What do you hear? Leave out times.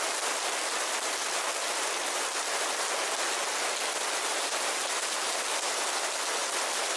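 Steady rainfall: an even hiss of many drops landing on a surface, with no lulls or gusts.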